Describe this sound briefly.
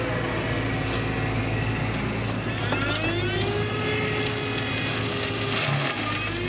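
ROLMEX flail mulching head on a JCB tracked excavator, spinning and shredding grass and brush over the steady hum of the excavator's engine and hydraulics, with a crackle of cut material.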